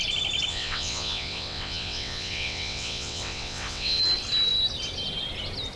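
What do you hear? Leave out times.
Several songbirds singing and calling.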